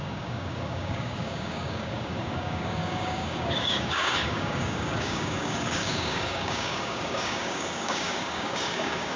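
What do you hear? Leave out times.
Narrow-gauge 2-10-2 steam tank locomotive pulling away from a standstill.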